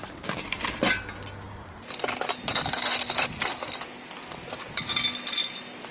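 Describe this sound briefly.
Steel shovel scraping and scooping hot coals in a steel fire pit, with many sharp clinks and knocks as the charcoal chunks tumble and hit metal.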